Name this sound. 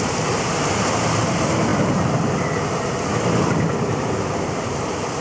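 rain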